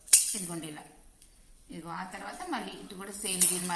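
Tailor's scissors closing once with a sharp metallic snip through a fabric piping strip, about a third of a second in.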